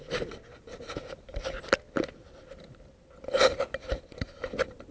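Handling noise of a small action camera: rubbing and scraping with irregular knocks close to the microphone as the camera is moved about.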